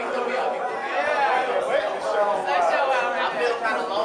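Indistinct chatter: people's voices talking over one another, no words clear.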